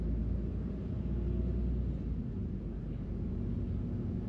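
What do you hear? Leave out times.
Interior of a Transjakarta city bus driving along a road: a steady low rumble of engine and road noise, with a faint whine that rises and falls in pitch.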